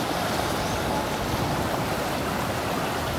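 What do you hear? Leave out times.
Shallow, fast river running over rocks and riffles: a steady wash of flowing water.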